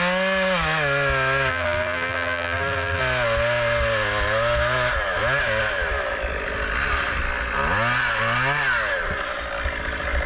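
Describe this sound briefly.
Two-stroke chainsaw cutting through a pine trunk, its engine pitch repeatedly sagging and climbing as the chain loads up in the wood.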